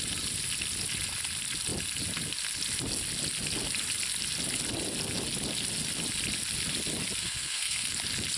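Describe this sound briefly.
Chuck steak and sliced onions sizzling steadily in hot oil in a cast-iron Dutch oven, with an uneven low rumble underneath.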